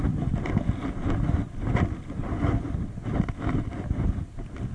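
Wind buffeting the microphone, a low rumble that swells and fades unevenly, with scattered short knocks through it.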